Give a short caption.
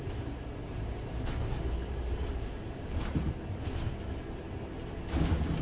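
Scania OmniLink three-axle bus with a biodiesel engine, running under way and heard from inside: a steady low engine and road rumble with a faint whine, broken by scattered sharp knocks and rattles.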